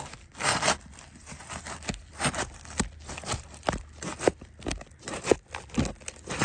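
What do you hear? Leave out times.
Asphalt roof shingles being handled, with tabs pried up off their seal: a long run of irregular gritty scrapes and sharp crackles. This is a shingle repair test of whether the sealed tabs will lift without breaking.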